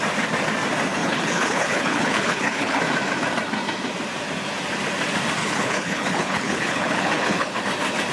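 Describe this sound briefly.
Freight train hopper cars rolling past.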